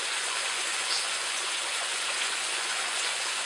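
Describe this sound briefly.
Steady rushing of a shallow rocky forest stream, with a few faint, short, high ticks now and then.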